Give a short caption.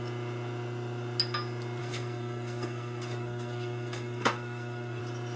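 Steady electrical hum, with three sharp metal clinks and knocks spread through it, the first with a brief high ring, from hand tools being handled.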